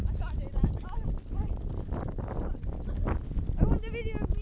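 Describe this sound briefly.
Horse hooves striking a dirt and grass trail in a fast, continuous run of thuds, mixed with the knocking and rubbing of a camera jolted by the moving horse.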